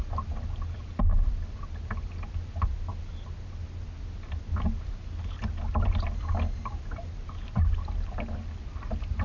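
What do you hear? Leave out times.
Kayak paddling on open water.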